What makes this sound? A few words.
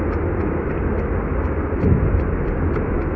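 ticking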